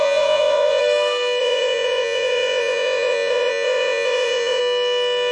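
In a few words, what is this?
siren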